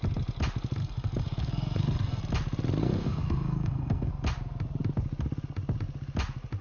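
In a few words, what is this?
motorcycle engine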